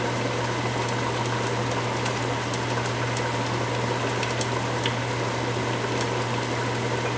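Large stainless stockpot of meat boiling hard: a steady rushing, bubbling noise with a low hum beneath it and a few faint ticks.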